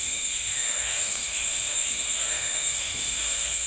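Crickets trilling steadily at night, several high-pitched tones held without a break.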